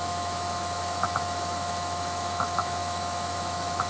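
Steady electrical hum with a few faint light ticks, a pair a little over a second in and another pair near three seconds.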